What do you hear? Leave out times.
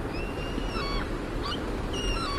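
Small songbirds giving a string of short, varied chirps and whistles over a steady background hum of the city.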